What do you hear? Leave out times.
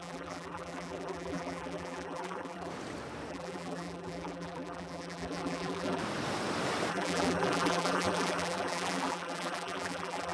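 Ocean surf: a steady wash of waves.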